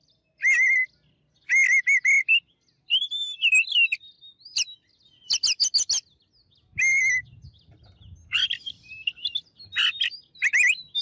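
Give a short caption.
Oriental magpie-robin (kacer) singing loudly: a long run of short, varied phrases of whistles, slurred notes and buzzy chirps, separated by brief pauses.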